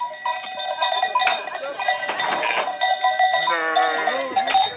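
Sheep bells clanking and ringing, with the metal hurdles of a handling race rattling as the ewes jostle through. A sheep bleats about four seconds in.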